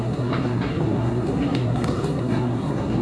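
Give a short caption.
Close eating sounds of a person biting into and chewing sauced fried chicken wings, with scattered wet mouth clicks and smacks. A steady low hum runs underneath.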